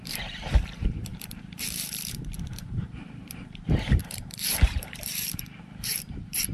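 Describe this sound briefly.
OXGN Musky fishing reel working under load, its mechanism clicking and whirring in irregular bursts as line is fought against a hooked fish.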